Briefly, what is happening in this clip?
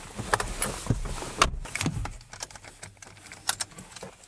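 Car door clicks and clunks as it is opened and the driver gets in.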